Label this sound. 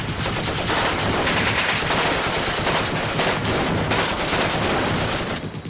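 gunfire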